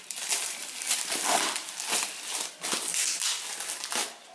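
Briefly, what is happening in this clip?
Thin plastic wrapping crinkling and crackling as it is pulled and torn off a cardboard shipping box.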